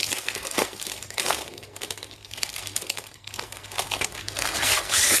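Plastic crinkling and rustling as a plastic fridge mat sheet is pulled out of its plastic packet, in irregular rustles that are loudest about five seconds in.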